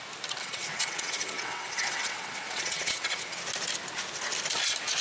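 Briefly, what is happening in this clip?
A pointed hand awl boring holes into green bamboo.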